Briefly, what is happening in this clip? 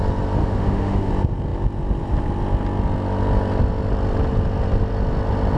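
Honda Zoomer-X scooter's small single-cylinder engine running steadily under way, its note shifting a little in pitch now and then.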